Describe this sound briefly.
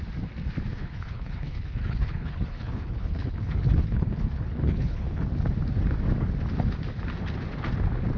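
Wind buffeting an action camera's microphone while riding a mountain bike down a rough dirt forest trail, with a steady low rumble and frequent small rattles and knocks from the bike over the ground.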